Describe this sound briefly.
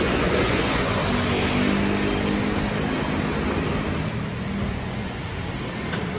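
Street traffic noise: a steady rumble of passing vehicles.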